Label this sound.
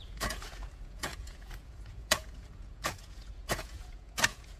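hoe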